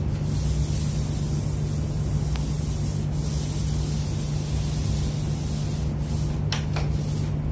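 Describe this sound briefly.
Short-nap paint roller on an extension pole rolling thinned emulsion paint onto a smooth plaster wall: a repeated rasping swish with each stroke, over a steady low hum. A few sharp clicks come late on.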